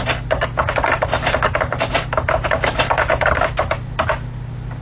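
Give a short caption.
Typing on an IBM ANPOS point-of-sale keyboard with rubber-sleeve key mechanisms. Scattered keystrokes come first.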